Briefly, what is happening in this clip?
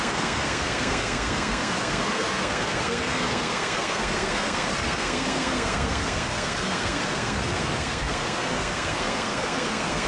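Steady rushing of a rocky mountain creek pouring over small cascades and boulders.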